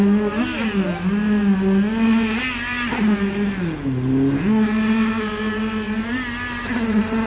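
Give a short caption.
Concrete poker vibrator running with a steady high hum while it is pushed into wet concrete.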